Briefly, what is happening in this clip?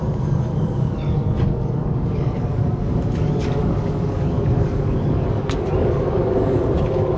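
Twin Yamaha 350 hp four-stroke V8 outboards running at idle and low speed while the boat maneuvers out of its slip, a steady low rumble.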